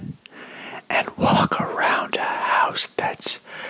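A man whispering close to the microphone, with a short pause near the start.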